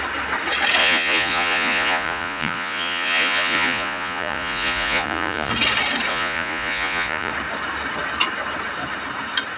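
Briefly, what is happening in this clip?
Wood lathe spinning a turning blank while a hand-held turning chisel cuts into the wood.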